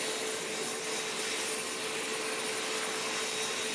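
Medical helicopter's turbine engine running steadily on the ground: a constant whine over an even rushing noise.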